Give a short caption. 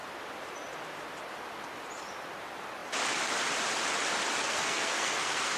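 Steady rush of a shallow stream running over cobbles.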